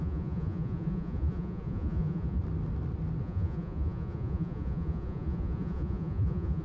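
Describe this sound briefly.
Steady cabin noise of an Airbus A319 descending toward landing, heard from a window seat over the wing: the drone of the jet engines and airflow rush, with a strong steady low hum.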